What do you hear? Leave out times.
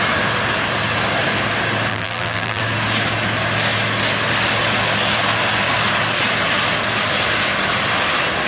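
Freight train passing.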